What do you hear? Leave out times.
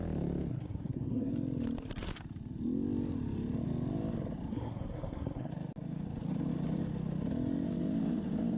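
KTM 300 XC two-stroke dirt bike engine heard from the rider's helmet, revving up and down through the gears on a trail ride.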